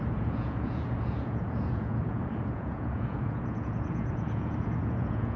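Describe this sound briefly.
A boat motor running with a steady low hum under a constant broad rush of noise.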